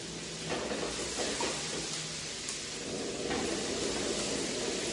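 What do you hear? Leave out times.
Bell peppers and onion sizzling in hot oil in a wok, stir-fried with a metal ladle that scrapes and clinks against the pan again and again.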